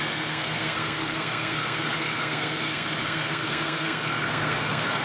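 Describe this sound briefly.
Robotic arc welder running a weld on 3/8-inch 316L stainless-steel bar: a steady hiss of the arc over a low, even hum.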